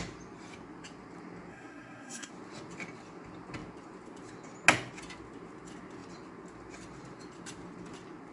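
Metal CPU heatsink being handled and seated onto the motherboard: two sharp knocks, one right at the start and a louder one about five seconds in, with faint handling ticks between.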